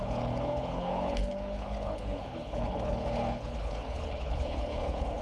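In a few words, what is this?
car engine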